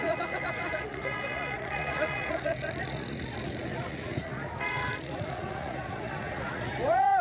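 Vehicle horns blaring in several held blasts over crowd chatter and traffic noise, with one more short horn blast about four and a half seconds in. Near the end a single loud shout rises and falls in pitch.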